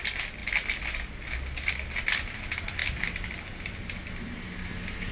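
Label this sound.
puzzle cube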